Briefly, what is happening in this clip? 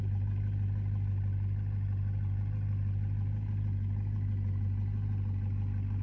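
Bugatti Chiron Pur Sport's quad-turbo W16 engine idling steadily, a low even note with no revs.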